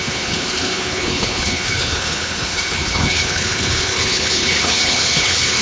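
Car-wash vacuum running steadily: an even rushing hum with a thin, steady high whine.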